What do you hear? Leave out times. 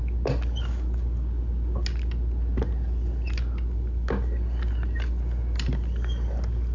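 A rubber brayer is rolled over a photographic print glued down with matte medium, pressing out air pockets. Soft handling and rolling noise is broken by a few sharp clicks.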